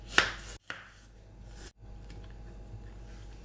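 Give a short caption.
Kitchen knife slicing and chopping onion and green onion on a wooden cutting board: irregular crisp knife strikes against the board, some much louder than others. A faint steady low hum runs underneath.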